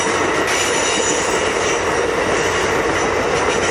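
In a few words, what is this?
passenger train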